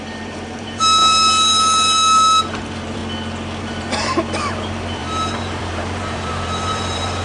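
A locomotive horn sounds one loud, steady blast of about a second and a half, over the steady low hum of an idling engine. Two much fainter notes at the same pitch follow later, one short and one longer.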